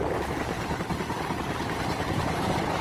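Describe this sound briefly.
Running noise of an Indian Railways express train heard from on board while under way: a steady, loud rumble and rattle of wheels on track and coach.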